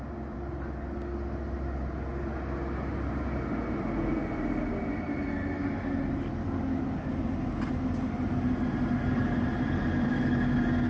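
Trenitalia ATR 220 diesel multiple unit approaching, its engine drone growing steadily louder as it nears. A high-pitched squeal starts near the end as the train comes into the stop.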